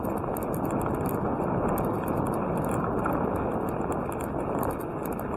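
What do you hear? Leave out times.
Bicycle riding noise: a steady rumble of tyres rolling on a paved path mixed with wind on the microphone, with a scatter of faint ticks and crackles over it.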